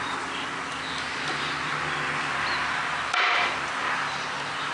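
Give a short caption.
Corded power drill boring into a hardwood plank in short bursts.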